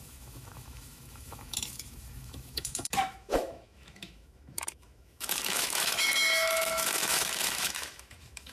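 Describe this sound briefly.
Water boiling hard in a stainless steel pot, a steady bubbling crackle.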